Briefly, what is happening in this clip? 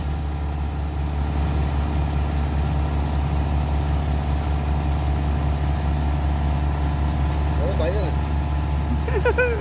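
Mini crawler excavator's diesel engine running steadily under load while its hydraulics work the boom and blade to lower it off a dump truck bed.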